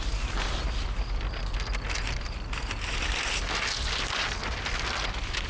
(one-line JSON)
{"title": "path of seasons, vineyard, piramida - wind unfolds scroll books", "date": "2014-05-30 17:04:00", "description": "unfolded book, attached to the vineyard wires, wind playing them, another scroll lying in high grass", "latitude": "46.57", "longitude": "15.65", "altitude": "309", "timezone": "Europe/Ljubljana"}